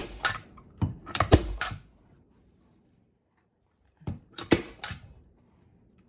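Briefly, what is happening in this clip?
Hand-squeezed Arrow PowerShot staple gun firing staples through fleece into a wooden lid.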